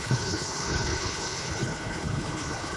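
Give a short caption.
Ivatt Class 2MT steam locomotive 46512 moving slowly along the platform.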